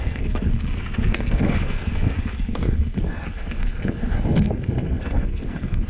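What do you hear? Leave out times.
Santa Cruz Nomad 4 full-suspension mountain bike rattling down a rocky trail: tyres rolling over rock and dirt, with a dense run of irregular knocks and clatter as the bike hits the stones.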